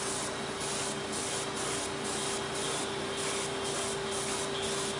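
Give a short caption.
Airbrush spraying paint.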